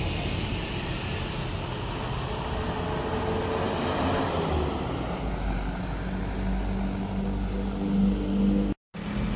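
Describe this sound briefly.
Road traffic passing: motorcycles and cars.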